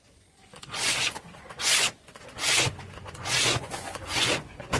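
A knife scoring a decorative laminate sheet along a wooden straightedge: five scratchy strokes about a second apart, then a short sharp click near the end.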